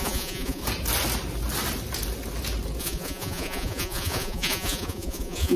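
Plastic trash bag rustling and crinkling softly as it is handled by its drawstring.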